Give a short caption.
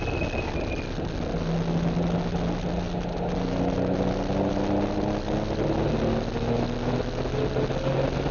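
Porsche 996 flat-six engine heard from inside the cabin under hard acceleration. Its pitch climbs steadily, drops back at each upshift or lift, and climbs again several times, over a steady bed of road and wind noise.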